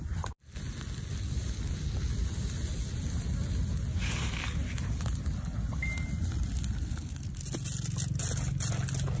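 Small twig-and-branch campfire crackling with scattered pops, over a low steady rumble.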